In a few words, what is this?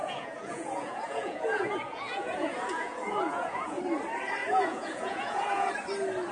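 crowd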